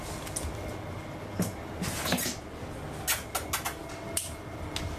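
A stiff sheet of cardboard being handled: several short scrapes and rustles, with a knock or two, over a steady low hum.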